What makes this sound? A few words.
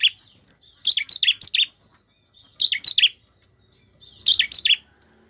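prinia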